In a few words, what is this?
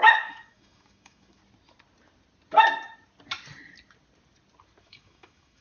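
dog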